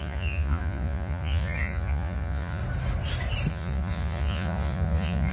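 Small pointed metal tool scraping and boring into a plastic PVC pipe by hand: faint, irregular scratching and small clicks as the point works a hole through the pipe wall.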